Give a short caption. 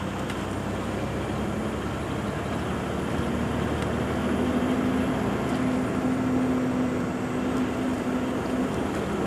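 Steady road noise from inside a moving vehicle, with tyres and engine humming at speed.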